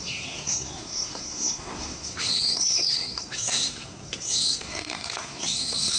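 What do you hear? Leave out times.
Outdoor yard ambience: a steady high insect trill.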